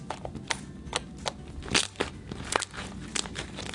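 Soft pink fluffy slime being kneaded and squished by hand, giving irregular sticky pops and clicks, several a second, with a louder one about two seconds in.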